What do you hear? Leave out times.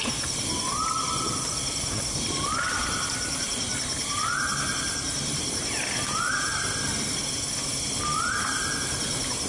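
Tropical forest ambience: a steady high insect drone.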